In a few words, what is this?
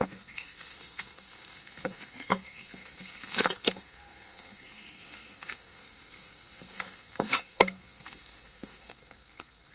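knife chopping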